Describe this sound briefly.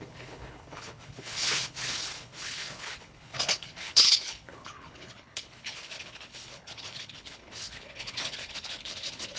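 Irregular rubbing and scraping of hands handling materials: a tape measure, a wooden board and a sheet of wallpaper sliding and being smoothed on a wooden surface.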